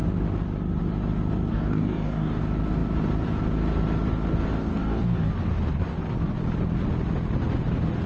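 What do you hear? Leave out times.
Motorcycle engine running at steady cruising speed, with wind rushing over the mount.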